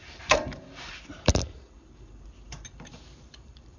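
Open-end wrench knocking against the fill plug and metal housing of a hydrostatic transmission as the plug is loosened: a sharp knock about half a second in, a louder one about one and a half seconds in, then a few faint ticks.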